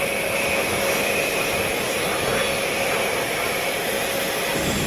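Steady jet aircraft noise with a faint high whine running through it, over the low chatter of a crowd.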